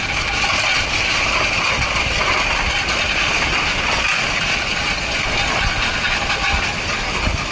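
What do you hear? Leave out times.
Case steam traction engine driving slowly: its gears and running gear clatter and click over a steady hiss of steam.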